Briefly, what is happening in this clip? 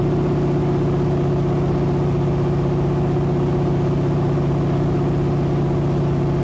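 North American T-6 Harvard's nine-cylinder Pratt & Whitney R-1340 Wasp radial engine and propeller running steadily in flight, heard from inside the cockpit. The steady drone shifts abruptly in tone a few times.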